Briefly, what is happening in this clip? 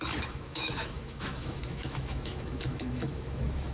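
Metal spoon clinking and scraping against a hammered metal bowl while scooping out food.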